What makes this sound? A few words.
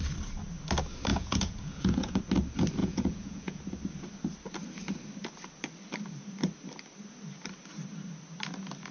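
screwdriver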